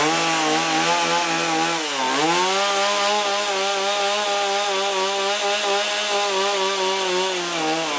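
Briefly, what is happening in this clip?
Two-stroke Stihl chainsaw running fast and loud, its pitch dropping and recovering several times as the chain is pushed into the wood and pulled back, carving shallow up-and-down feather grooves.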